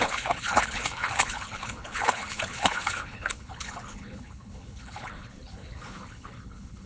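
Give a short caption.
An Airedale terrier wading through shallow seawater, its legs splashing and sloshing with each step.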